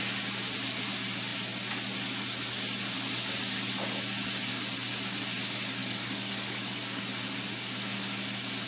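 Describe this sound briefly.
Chopped onion, tomato and spices frying in oil in a pan: a steady, even sizzling hiss.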